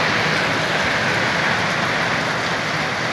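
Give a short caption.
Steady rain falling, an even hiss that holds without a break.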